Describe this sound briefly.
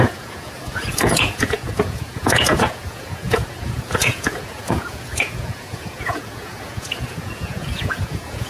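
Small flame licker (vacuum) engine turned over by hand at its flywheel.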